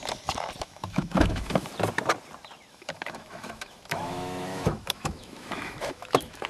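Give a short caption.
Rustling, clicks and knocks of a handheld camera as someone climbs out of a 2000 Jeep Cherokee.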